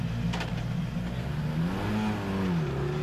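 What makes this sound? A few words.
rally car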